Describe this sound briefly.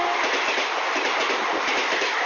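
Express passenger train running through a station at speed: a loud steady rush of coaches with the clickety-clack of wheels over rail joints.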